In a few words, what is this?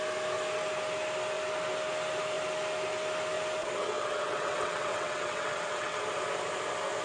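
vacuum cleaner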